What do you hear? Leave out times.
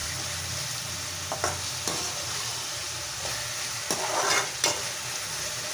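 Chopped onions, tomato and curry leaves sautéing in oil in a metal kadai: a steady sizzle.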